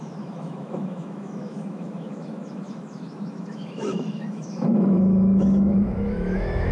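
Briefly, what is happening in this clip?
Drive motor of a radio-controlled model container ship whining in steady stacked tones.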